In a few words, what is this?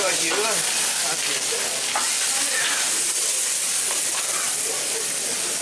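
griddle sizzling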